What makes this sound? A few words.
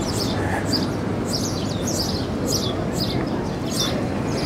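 bird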